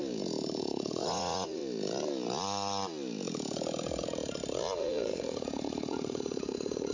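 Two-stroke chainsaw revving hard, its revs dropping and climbing back several times, then held high and steady before stopping abruptly at the very end.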